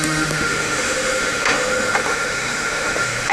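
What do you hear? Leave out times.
Gear-selector lever on a Klopp mechanical shaper being shifted in its notched plate: a few sharp metal clicks.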